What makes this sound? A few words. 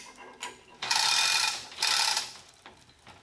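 chain hoist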